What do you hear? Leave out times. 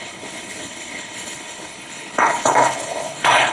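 Kitchenware clattering.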